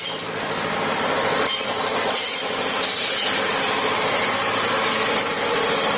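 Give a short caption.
Chicago and North Western bi-level passenger coaches rolling past close by: a steady rumble of wheels on rail, with several sharp clicks and squeals from the wheels.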